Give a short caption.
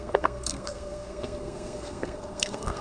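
Close-miked chewing of grilled rib-eye steak, with sharp clicks and scrapes of a steel knife and fork cutting on a ceramic plate.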